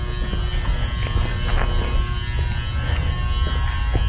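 Steady low hum with a faint electrical buzz made of several constant tones, broken by a few faint ticks and knocks.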